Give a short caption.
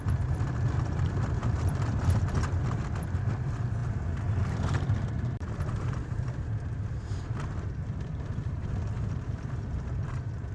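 Strong wind buffeting the microphone: a continuous, gusting low rumble, with a few faint knocks.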